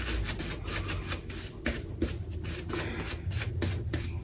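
Shaving brush swishing lather onto a bearded neck and jaw in many quick, faint rubbing strokes, with two sharper ticks about two seconds in.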